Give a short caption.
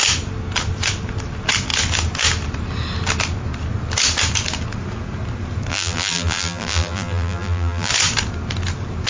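Moyu RS3M 2020 3x3 speed cube being turned fast in a timed solve: sharp plastic clicks of the layers snapping round, in quick irregular bursts.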